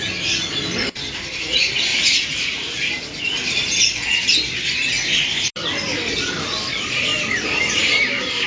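Dense chorus of many songbirds chirping and twittering at once, many short overlapping calls, over a low background murmur. The sound drops out for an instant twice.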